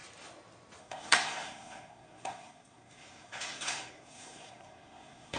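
A few separate knocks and clatters of small hard objects being moved about and set down on a workbench, the loudest about a second in.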